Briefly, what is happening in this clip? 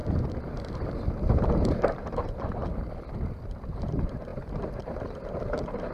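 Mountain bike running fast down a rough dirt and rock trail: tyres rumbling over gravel and stones, with frequent knocks and rattles from the bike over bumps and wind buffeting the microphone.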